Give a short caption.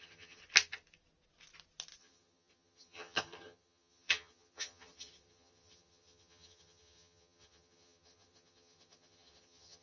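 Metal parts handled on a wooden workbench: scattered clicks and knocks as a steel coupling nut and an angle grinder's gearhead are handled and fitted, with one louder knock late on.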